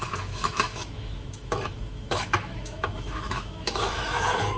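A flat metal spatula stirs and scrapes through a boiling cream sauce in a frying pan, clicking and scraping against the pan. The strokes come quickly in the first second, then more spaced out.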